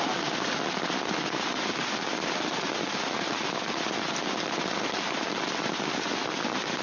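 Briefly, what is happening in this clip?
Heavy rain falling steadily, a dense hiss of countless small drops striking wet stone and leaves.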